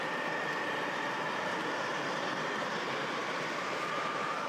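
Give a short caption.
Model railway train running along the layout track: a steady rolling rumble with a faint high motor whine, over the steady background noise of an exhibition hall.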